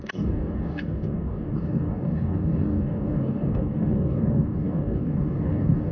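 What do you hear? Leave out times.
A car driving along, with steady road and engine noise.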